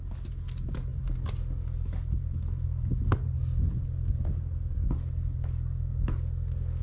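Footsteps on pavement at a walking pace, a sharp step about every half second, over a steady low rumble.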